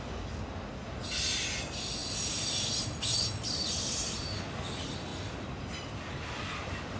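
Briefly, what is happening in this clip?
Freight train of autorack cars rolling past on curved track: a steady rumble and clatter of steel wheels.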